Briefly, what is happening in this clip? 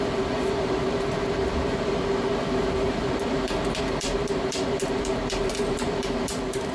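Hammerstone tapping the edge of a stone biface during knapping.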